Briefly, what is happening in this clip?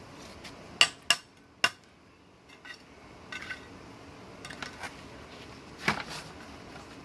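Hand trowel scraping wet cement and knocking against a plastic bucket and paving tiles: a string of sharp knocks and clinks.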